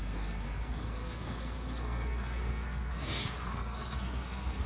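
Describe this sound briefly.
CAT 906 compact wheel loader's diesel engine running under load while it works a Metal Pless snow pusher.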